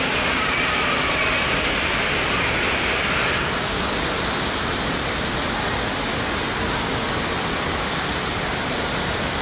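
Steady rush of running and splashing water from the pools and water features of an indoor water park, a loud even noise with no distinct events.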